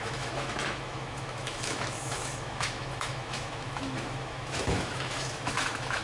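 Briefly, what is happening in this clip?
Scattered light clicks, knocks and rustles of hands handling things on a bench, over a steady low hum.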